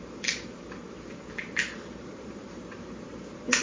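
Three sharp clicks, spread across a few seconds with fainter ticks between, from a small toy part being handled. A steady low hum runs beneath.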